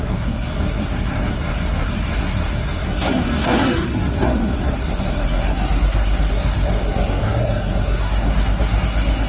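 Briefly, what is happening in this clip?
Peterbilt front-loader garbage truck's natural-gas engine idling steadily.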